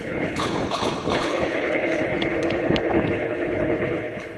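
Footsteps and gear rattle of a player moving quickly across a concrete floor in a large indoor hall, over a steady hum. A few faint sharp clicks come about halfway through.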